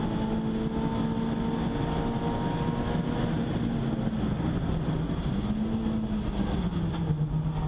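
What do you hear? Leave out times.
Renault Clio 172's 2.0-litre four-cylinder engine running hard at track speed, heard inside the cabin. Its pitch drops and climbs again several times, over steady road and wind noise.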